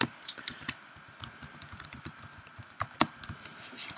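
Computer keyboard typing: a quick, uneven run of quiet keystrokes, with a couple of sharper key hits near the start and about three seconds in.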